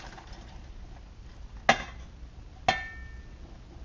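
Metal cooking pot clinking sharply against another pot three times, about a second apart, the middle knock ringing briefly, as it is emptied out.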